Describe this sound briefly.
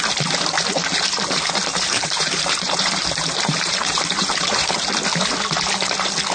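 Garden pond fountain: a jet of water pouring steadily into the pond with a continuous splashing.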